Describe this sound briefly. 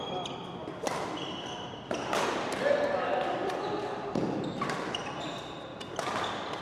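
A badminton doubles rally in a large indoor hall: sharp, irregular hits of rackets on the shuttlecock and short high squeaks of sports shoes on the court mat, all echoing in the room.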